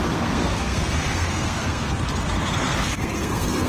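Street traffic: cars and buses passing, a steady low rumble with road noise.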